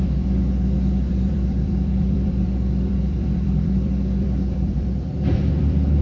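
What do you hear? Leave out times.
Heil garbage truck's engine running steadily at raised revs, a deep drone.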